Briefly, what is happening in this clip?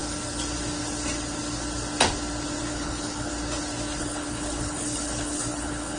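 Steady electrical hum of a portable induction burner heating a grill pan.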